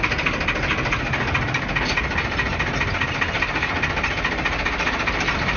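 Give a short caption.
Farmtrac tractor's diesel engine running steadily as the tractor drives along, heard up close from the back of the tractor.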